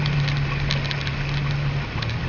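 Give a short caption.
Outboard motor of an inflatable boat running slowly, a steady low hum that shifts in pitch a few times, over the wash of water along the hull.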